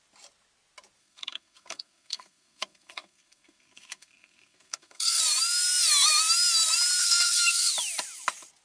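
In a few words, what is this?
angle grinder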